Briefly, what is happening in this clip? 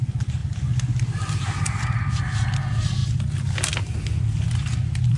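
Hands tying a string inside a bamboo crab trap.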